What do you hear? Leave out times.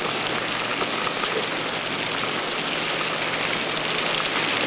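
Steady heavy rain of a squall, an even hiss, with a low steady hum underneath.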